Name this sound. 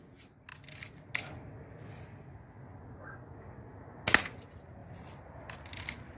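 BB gun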